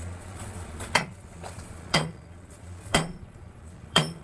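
Four hammer blows on steel, about a second apart, each with a short metallic ring: the retaining pin being driven in to lock a new tooth onto an excavator bucket.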